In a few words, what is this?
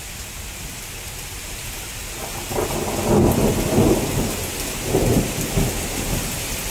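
thunderstorm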